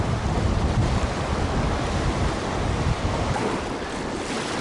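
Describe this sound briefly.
Strong gusty wind buffeting the microphone over choppy waves washing against the shore.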